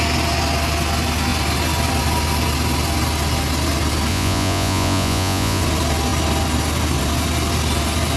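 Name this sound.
bandsaw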